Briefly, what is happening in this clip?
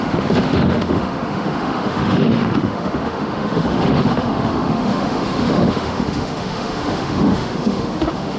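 Cloth strip brushes and water spray of an automatic tunnel car wash beating on the car, heard from inside the cabin as a dense, steady rushing and drumming.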